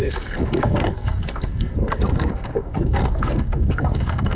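Wind buffeting the microphone with a steady low rumble, over choppy water lapping and slapping against the side of a small boat in many short splashes.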